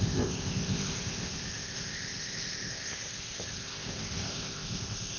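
Vehicle engine running with road and wind noise, heard from inside the cab while driving: a steady low drone under a strong, even high hiss.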